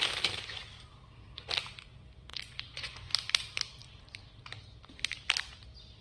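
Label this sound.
plastic wrapper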